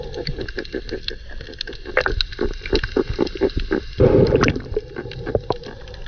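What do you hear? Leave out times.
Underwater sound as picked up by a camera in a waterproof housing: a muffled rumble of water with irregular knocks and thumps, several of them loud.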